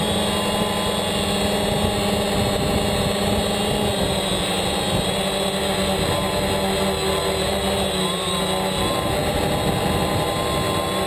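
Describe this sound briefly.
DJI Phantom quadcopter's electric motors and propellers whining steadily in flight, picked up by the GoPro mounted on the drone itself.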